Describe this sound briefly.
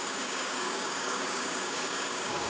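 A jet turbine running steadily: a thin high whine over a rushing roar.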